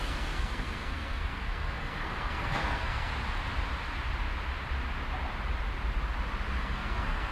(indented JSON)
{
  "title": "cologne, im sionstal, nearbye bridge",
  "date": "2009-06-25 13:30:00",
  "description": "soundmap nrw: social ambiences/ listen to the people in & outdoor topographic field recordings",
  "latitude": "50.93",
  "longitude": "6.96",
  "altitude": "52",
  "timezone": "Europe/Berlin"
}